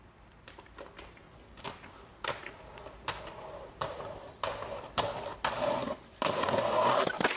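Skateboard on concrete stairs: a regular series of wheel knocks about every half second that grow steadily louder, then a longer loud scrape about six seconds in, followed by a quick clatter of knocks.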